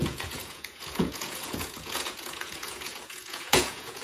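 Clear plastic bag rustling and crinkling as a plastic-wrapped model-aircraft part is handled and pulled from its box, with a sharp knock near the end.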